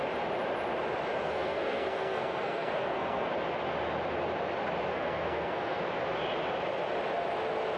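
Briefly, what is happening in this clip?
Steady traffic noise of cars and shuttle buses idling and creeping along an airport terminal's curbside pick-up and drop-off lanes, a continuous even rumble with no single vehicle standing out.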